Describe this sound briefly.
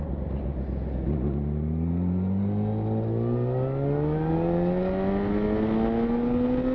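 Yamaha FZ1's inline-four engine accelerating under load.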